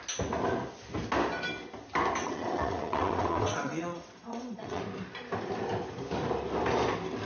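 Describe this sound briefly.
Chopsticks, spoons and bowls clinking and clattering on a dining table while people eat, in a run of irregular sharp clinks.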